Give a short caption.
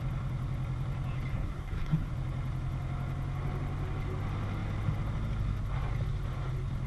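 1931 Ford Speedster's four-cylinder engine running steadily at low road speed, a low even throb.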